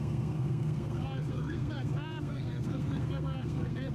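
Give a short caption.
Turbocharged engine idling steadily and loudly, running under Holley EFI control with no revving.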